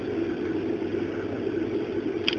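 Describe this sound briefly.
Steady low hum with a faint hiss, broken by a few faint, short clicks.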